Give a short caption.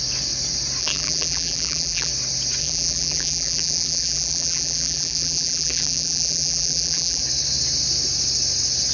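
Insects chirring steadily in a high, hiss-like drone, over a low steady hum.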